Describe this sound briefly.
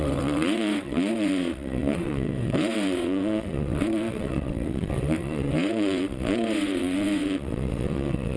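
2011 Kawasaki KX250F's single-cylinder four-stroke engine ridden hard, revving up and down again and again through the gears, heard from the rider's helmet. Occasional knocks and rattles from the bike over the bumps.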